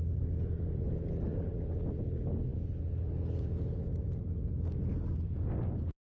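Strong wind buffeting the microphone: a steady low rumble, with faint rustling and a short scrape near the end. The sound drops out for a moment just before the end.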